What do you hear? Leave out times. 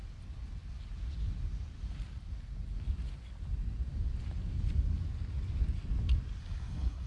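Strong gusty wind buffeting the microphone.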